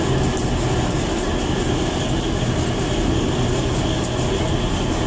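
A steady low mechanical hum under a constant rushing noise, with a few faint light ticks.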